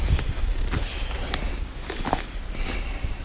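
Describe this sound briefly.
Footsteps walking through fresh snow in an uneven series of steps, over a steady low rumble.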